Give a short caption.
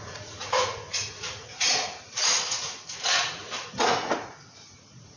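A frying pan is shaken and slid back and forth on a gas burner's grate, with the dried coconut pieces inside sliding and rattling.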